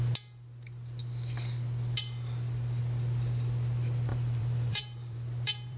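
A few sharp, separate clicks and taps of small metal tools and harmonica parts being handled while a harmonica's reed plate is worked on, over a steady low hum.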